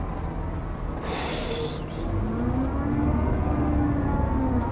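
City bus engine and drivetrain heard from inside the bus, with a steady low rumble. A short hiss comes about a second in, and from about two seconds in the pitch rises slowly as the bus speeds up.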